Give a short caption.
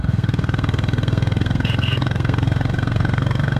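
Royal Enfield Classic 350's single-cylinder engine heard through its stock exhaust, running steadily while the bike is ridden on the road.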